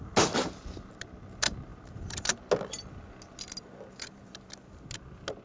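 A single rifle shot about half a second in, followed over the next few seconds by a string of sharper metallic clicks and clacks.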